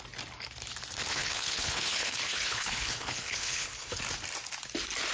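Plastic packaging crinkling and rustling as it is handled, with small crackles and clicks. It gets louder about half a second in and eases off near the end.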